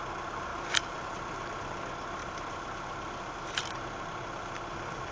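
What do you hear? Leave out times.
Irregular sharp taps of a male common blackbird's bill pecking grain on a wooden bird table, close to the microphone, over a steady electrical hum.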